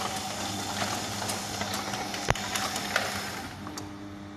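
Motor-driven cutaway model of a Royal Enfield Bullet 350 engine turning over: a steady mechanical whir and hum with scattered clicks, one sharp click about two and a half seconds in. The hissy part of the sound fades near the end.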